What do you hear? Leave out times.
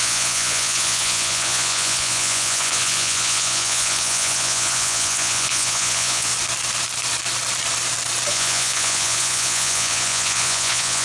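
Tilapia fillets frying in butter in a skillet.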